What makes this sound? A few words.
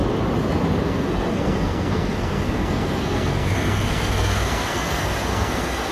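tram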